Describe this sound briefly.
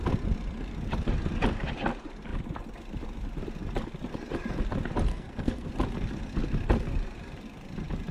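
Mountain bike riding over a dirt singletrack: a steady low rumble of tyres and wind on the microphone, broken by scattered clicks and rattles of the bike over bumps.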